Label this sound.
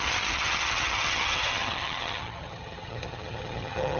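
firework fountain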